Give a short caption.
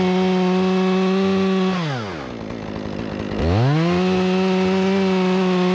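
Chainsaw cutting the face cut into a pin oak stem at full throttle.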